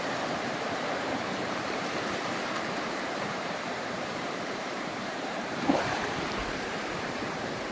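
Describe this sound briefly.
Small sea waves washing onto a sandy beach, a steady wash that swells and eases gently.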